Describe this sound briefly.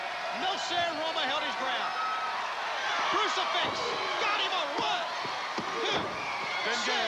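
Wrestlers' bodies and feet hitting the ring mat, several sharp impacts scattered through, over a shouting, cheering arena crowd.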